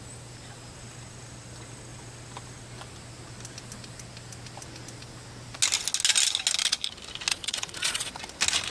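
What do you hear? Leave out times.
Rustling and crinkling handling noise, in a few short bursts, with scattered sharp clicks and light knocks between them.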